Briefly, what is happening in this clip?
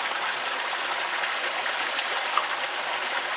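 Small waterfall spilling over mossy rocks into a shallow pool: a steady rush of splashing, trickling water, with an occasional sharper splash.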